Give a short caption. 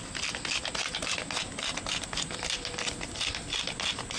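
Wooden pepper mill grinding black peppercorns.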